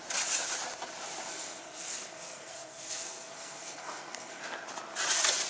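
Snow shovels scraping and crunching through packed snow in uneven strokes, about one a second, starting suddenly after a moment of near silence.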